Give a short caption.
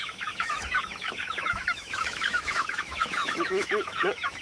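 A flock of meat chickens (white broilers) in a pen, many birds clucking and calling at once in a steady, busy chatter.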